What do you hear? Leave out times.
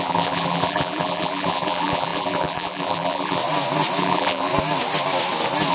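Petrol string trimmer running at high speed, its nylon line cutting through overgrown grass and weeds. The engine note is steady and wavers slightly in pitch.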